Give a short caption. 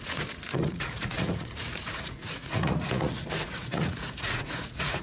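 Plastic stretch wrap and packing bags crinkling and rustling as a hand works among them, with irregular light knocks and clicks.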